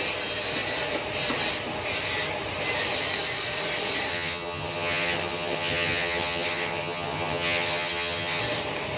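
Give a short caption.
TIG welding arc hissing steadily as a stainless steel exhaust pipe joint is welded, with a few brief dips where the arc eases off.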